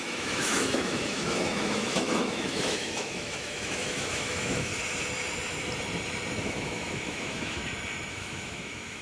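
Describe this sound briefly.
Loaded container flat wagons of a freight train rolling past close by, wheels clattering over the rails with some high-pitched wheel squeal.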